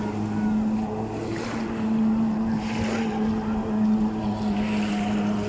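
Jet ski engine running at speed, a steady drone, with small waves splashing close by every second or two.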